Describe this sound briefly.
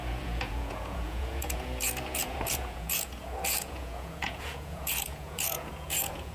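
Socket ratchet clicking in short, irregular runs while it works the cylinder head bolts on a Motor Villa 2.5 HP stationary engine being taken apart.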